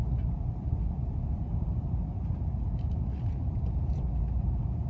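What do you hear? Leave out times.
KORAIL 210000 series ITX-Saemaeul electric multiple unit running: a steady low rumble of wheels and running gear, with a few faint clicks scattered through it.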